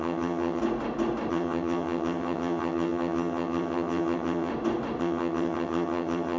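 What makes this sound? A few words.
winding machine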